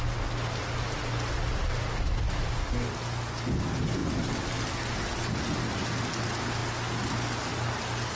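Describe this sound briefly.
Steady rain falling.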